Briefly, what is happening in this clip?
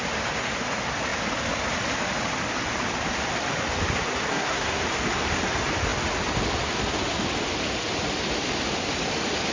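Creek waterfall pouring down a rock chute close by: a steady, unbroken rush of falling water.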